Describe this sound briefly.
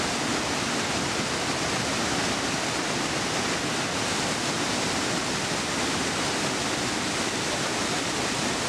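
Small waterfall cascading over rocks: white water rushing and splashing, a steady, loud, unbroken noise.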